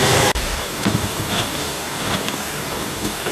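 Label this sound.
metal scraping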